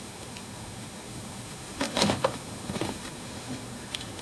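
A few small clicks and clatters of plastic LEGO pieces being handled and set down on a wooden table, the loudest cluster about two seconds in.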